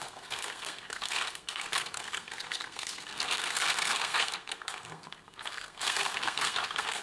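Plastic bag of a flameless ration heater crinkling and crackling as it is opened and handled, in two spells with a short lull about four and a half seconds in.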